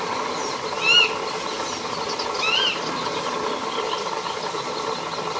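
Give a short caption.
Wild birds calling.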